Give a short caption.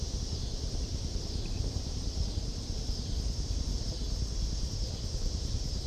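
Steady high-pitched chorus of insects.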